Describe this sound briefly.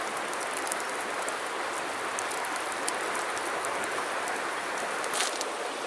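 Flowing river water rushing steadily.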